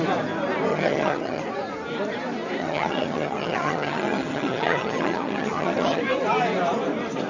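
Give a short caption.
Crowd chatter: many people talking at once, their voices overlapping without a break.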